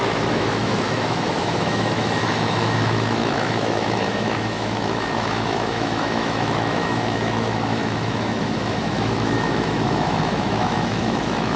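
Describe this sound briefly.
Army Mil Mi-17 transport helicopter hovering low, its main rotor and turbine engines running loud and steady as its downwash is used to blow the water off a wet cricket ground.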